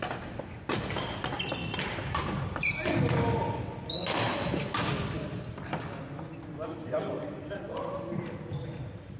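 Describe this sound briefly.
Badminton rackets hitting shuttlecocks, sharp cracks at irregular intervals, with thuds of footwork on a wooden floor, in a large sports hall, over background voices.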